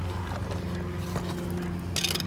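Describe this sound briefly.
A plastic bag crinkling and parts being handled in a run of short crackles, over a steady low motor hum.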